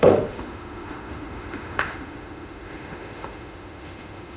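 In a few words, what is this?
camera handling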